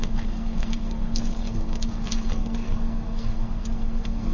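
A person biting into and chewing a tuna sub on a soft bread roll: irregular small wet mouth clicks and squishes, over a steady low hum. A short hummed "mm" near the end.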